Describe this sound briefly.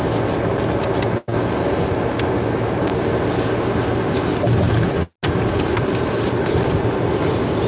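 Steady car cabin noise while driving on a highway.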